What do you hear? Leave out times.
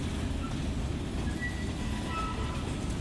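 Freight cars (tank cars and boxcars) rolling past at close range: a steady rumble of steel wheels on the rails. Brief high-pitched wheel squeals cut in.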